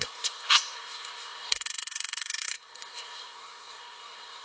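Steel calipers sliding along their beam: a brief rasp lasting about a second, with a few light metallic clicks of the tool being handled before and after.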